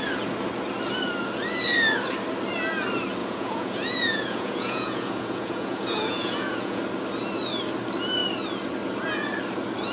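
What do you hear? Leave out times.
Ragdoll kittens mewing.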